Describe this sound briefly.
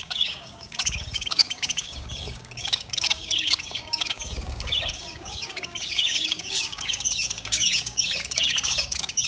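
A flock of budgerigars chattering, with many overlapping high chirps and warbles. A few dull low thumps come through.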